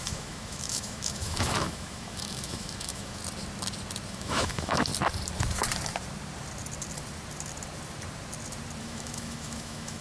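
Scissors snipping through knit fabric along a paper pattern, with faint rustling of the cloth being handled. A few sharper clicks of the scissors come about halfway through.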